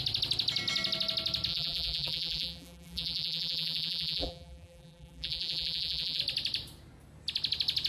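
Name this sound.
prinia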